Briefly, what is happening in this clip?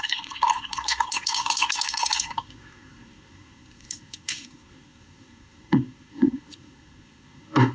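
Paintbrush swirled and rattled against the inside of a plastic cup of water, rinsing off gouache.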